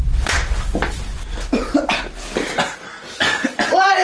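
A man coughing and gasping in short, irregular bursts, over a low rumble that fades away about three seconds in.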